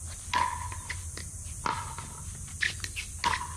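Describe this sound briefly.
Pickleball paddles striking a plastic pickleball in a rally.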